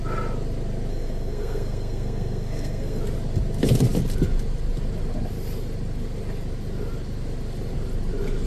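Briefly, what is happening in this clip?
Car engine idling steadily.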